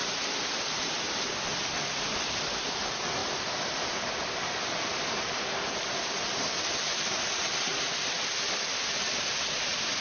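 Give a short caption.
Waterfall cascading down a rock face.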